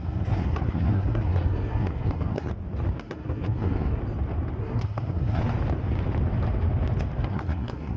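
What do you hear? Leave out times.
Aerial fireworks display in full barrage: a continuous run of overlapping bangs and crackles with no real pause.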